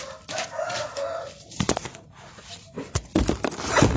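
A chicken calls briefly about half a second in. Then come knocks and rustling as the phone is handled and moved, loudest near the end.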